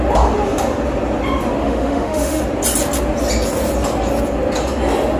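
Ramen noodles slurped in a few short hissy bursts about two and a half to three seconds in, over a steady low rumble. There is a sharp knock about half a second in.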